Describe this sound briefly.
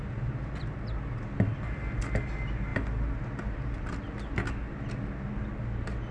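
Chickens clucking over a steady low hum, with many small clicks and chirps scattered through.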